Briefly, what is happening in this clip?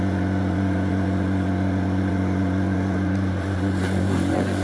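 A 5 hp lawn mower engine running at a steady speed, with occasional brief clatters over it.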